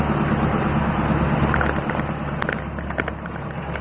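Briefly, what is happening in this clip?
Motorised outrigger boat's engine running steadily under a rush of wind and water noise.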